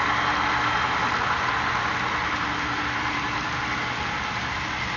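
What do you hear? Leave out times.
Model diesel locomotives and freight cars running on the layout's track.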